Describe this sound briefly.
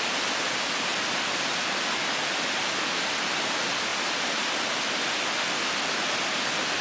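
A river in flood pouring over a low dam and rushing through the trees below it: a steady, unbroken rush of water.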